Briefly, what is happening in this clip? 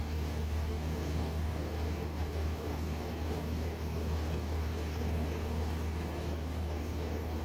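Sawmill band saw running with a loud, steady low drone from its drive, while a large log is fed through it on the carriage.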